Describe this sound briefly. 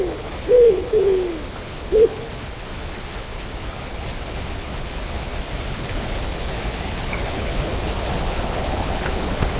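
Common wood pigeon singing.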